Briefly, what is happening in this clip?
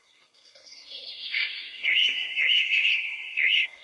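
Songbirds singing.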